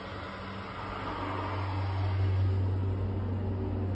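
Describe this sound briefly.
Otis hydraulic elevator's power unit humming steadily as the car travels, heard from inside the car.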